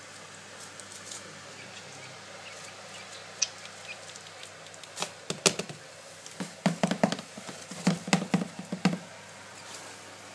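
A faint steady hum, then a flurry of sharp knocks and rustles for about four seconds from around halfway through.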